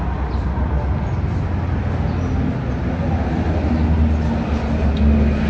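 Road traffic passing on a main road: a steady rumble of vehicle engines and tyres, with one engine's hum growing louder in the second half.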